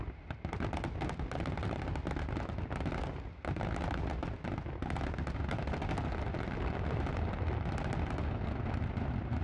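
Fireworks finale: a dense barrage of aerial shell bursts, many rapid overlapping bangs, thinning out and fading near the end.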